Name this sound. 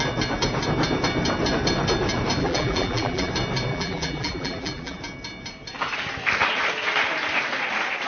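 train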